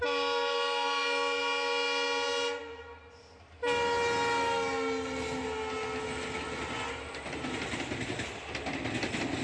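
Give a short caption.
Indian Railways passenger train passing: the locomotive horn sounds three blasts.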